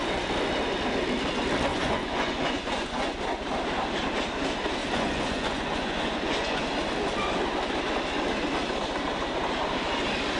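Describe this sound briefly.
Mixed freight cars of a long train (tank cars, boxcars, covered hoppers) rolling past close by: a steady noise of steel wheels on rail, with wheel clatter over the track.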